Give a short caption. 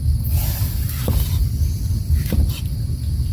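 Cleaver cutting through tomatoes.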